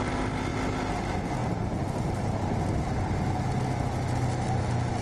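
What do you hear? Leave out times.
A motor vehicle's engine running while under way, its pitch rising and falling as the speed changes, over a steady rushing wind and road noise.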